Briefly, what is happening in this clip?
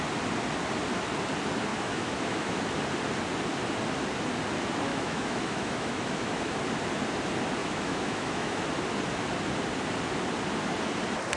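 Fast floodwater rushing and churning over a flooded street, a steady, unbroken noise of moving water.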